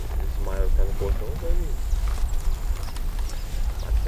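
A voice speaks briefly about a second in, over a steady low rumble, with a few light knocks near the middle, while cattle lick salt at a wooden trough.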